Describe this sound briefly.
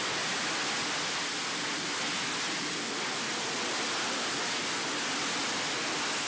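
AV-8B Harrier's Rolls-Royce Pegasus turbofan running at high thrust for a vertical takeoff and hover: loud, steady jet noise.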